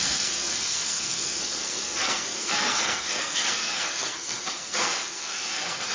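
Air carbon arc gouging with a quarter-inch carbon rod: a steady high hiss of the compressed-air jet and arc, with irregular louder surges, as the old weld holding the broken bucket hook is blown out.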